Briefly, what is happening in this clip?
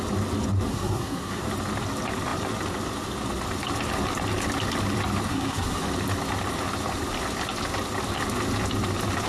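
Steady rain pattering.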